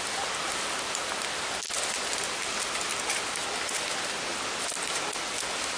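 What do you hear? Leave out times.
Scattered light metallic clicks and ticks as the steel hook and coil spring of a homemade spring-loaded pike trap are handled, over a faint steady hiss.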